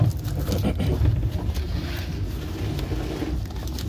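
Fresh banana leaves rustling and crinkling as they are pressed and tucked into an aluminium cooking pot, with a few light knocks, over a low rumble.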